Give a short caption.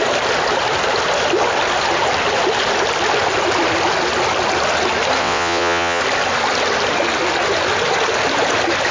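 Small river running over rocks: a steady, even rush of water, mostly high and hissy with little deep rumble.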